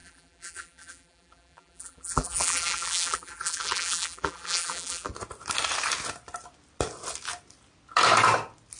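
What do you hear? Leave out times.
Foam-bead slime being squeezed and kneaded by hand.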